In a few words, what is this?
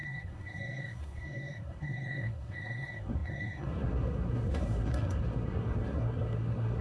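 reverse buzzer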